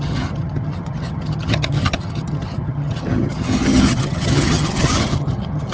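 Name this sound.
handling noise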